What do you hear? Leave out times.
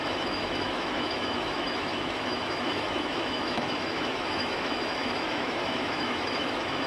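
Metal-turning engine lathe running under power through a single-point threading pass: a steady whining, hissing mechanical noise with two constant high tones.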